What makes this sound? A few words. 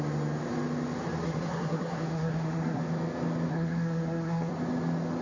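diesel train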